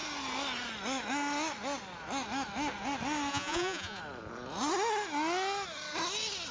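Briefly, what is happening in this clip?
Several radio-controlled model cars racing, their motors whining and sweeping up and down in pitch as the throttle is worked.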